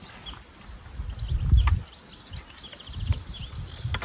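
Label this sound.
ambience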